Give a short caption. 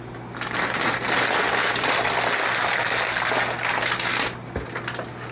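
Plastic noodle bag crinkling as it is handled and closed up.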